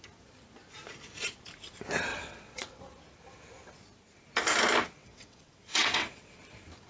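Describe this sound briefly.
Hand-tool handling on a workbench: light scrapes and clicks of a hex key and small screws.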